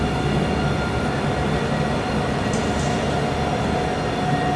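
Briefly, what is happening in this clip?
Alstom Citadis 402 tram passing slowly, a low rumble of wheels on rail under a steady high whine of several tones.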